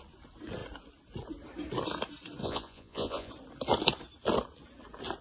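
Footsteps crunching on loose gravel and broken stone, uneven and growing stronger from about one and a half seconds in.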